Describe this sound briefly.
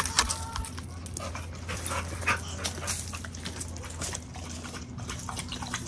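Dogs whimpering and giving a few short cries, with scattered light clicks and rustles over a steady low hum.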